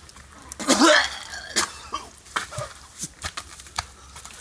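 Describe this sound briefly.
Dry brush and twigs crunching.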